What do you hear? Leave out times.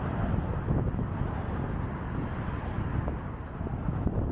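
Wind rumbling on the microphone of a moving bicycle, over steady city street traffic noise.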